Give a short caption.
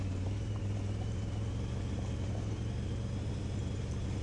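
Motorcycle engine running steadily throughout, its pitch rising and falling slightly a few times.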